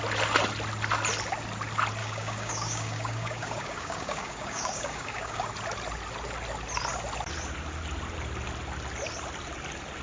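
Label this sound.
wading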